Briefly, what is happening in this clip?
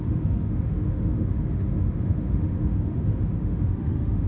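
Airbus A320 cabin noise in the climb after takeoff: a steady low rumble of the engines and rushing air, heard from a window seat over the wing.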